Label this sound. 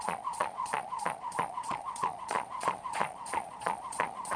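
jump rope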